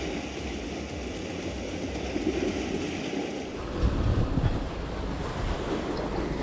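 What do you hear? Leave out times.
Waves washing against a rocky shore, with wind buffeting the microphone.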